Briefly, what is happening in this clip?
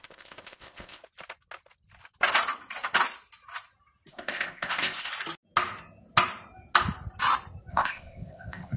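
A wet, live snakehead fish is handled in an aluminium basin with splashing and rustling.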